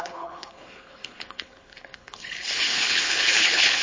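A Juicero juice packet squeezed by hand over a glass: light crinkling clicks from the plastic pouch, then, a little under three seconds in, a loud steady hiss as the juice starts squirting from the spout into the glass.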